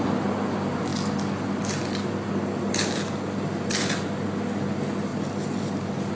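A few short splashes of shallow water, about a second apart through the first two thirds, over a steady low hum.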